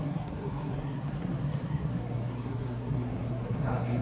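Steady low hum of a grocery store's refrigerated produce display cases, with even background store noise.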